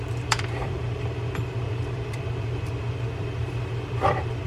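A few light clicks and a scrape from screws and the graphite body of a Penn GS 545 spinning reel being handled as its side-plate screws are started, over a steady low background hum.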